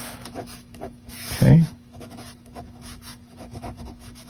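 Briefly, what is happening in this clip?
Ballpoint pen scratching on sketchbook paper in many short, quick strokes as lines are drawn and gone over. The sound is faint.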